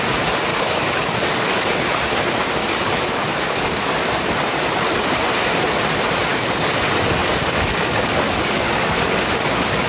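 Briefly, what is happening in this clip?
Muddy floodwater rushing and splashing steadily through a breach torn in a beaver dam: the beaver pond draining out in a strong torrent.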